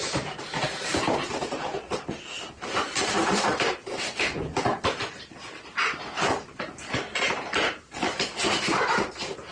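Cardboard toy packaging being handled close to the microphone: irregular rustling and scraping as a wooden toy engine is worked out of its box.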